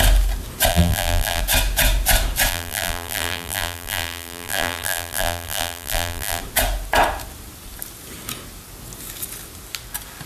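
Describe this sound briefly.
Kitchen knife finely mincing a pile of onion on a ginkgo-wood cutting board, each stroke a crisp knock of the blade on the board.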